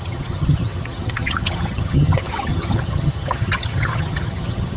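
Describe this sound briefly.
Kayak paddle in calm river water.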